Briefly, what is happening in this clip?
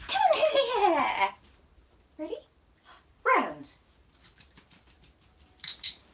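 A small dog vocalizing.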